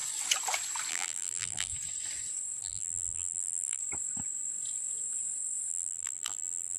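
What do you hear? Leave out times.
Insects calling in a steady high-pitched drone.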